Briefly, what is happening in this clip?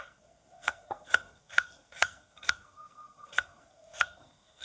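Large kitchen knife dicing fresh daikon radish on a thick round wooden chopping block.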